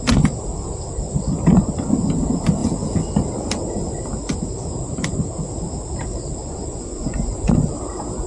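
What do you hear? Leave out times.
Steady high-pitched insect chorus, with scattered sharp clicks and soft low thumps of handling.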